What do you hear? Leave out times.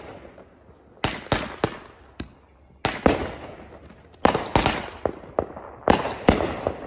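Consumer aerial fireworks going off.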